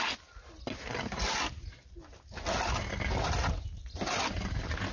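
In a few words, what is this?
shovel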